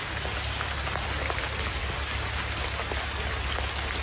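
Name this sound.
rain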